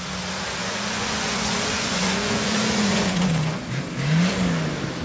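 Nissan Patrol GR engine revving under load as the 4x4 climbs a steep grassy slope. The pitch rises and holds, drops about four seconds in, then rises briefly again and falls off.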